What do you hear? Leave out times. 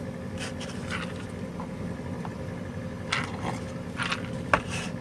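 A few soft sips and mouth sounds from drinking out of a paper cup, with light rustling and one small click, over a faint steady room hum.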